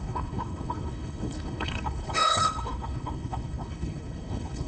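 Chickens clucking softly, with one loud, short squawk a little past halfway.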